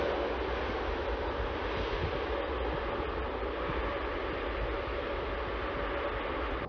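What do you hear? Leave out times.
Boeing 747 freighter's jet engines during landing.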